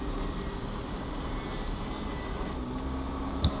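Cab noise of the Jeep driving slowly on a dirt track: a steady low engine and tyre rumble, with one short thump near the end.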